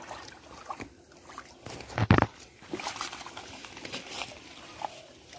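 Water sloshing and dripping as a wet cast net with large fish in it is dragged through the shallows onto a muddy bank, with small scattered splashes and one sudden loud thump about two seconds in.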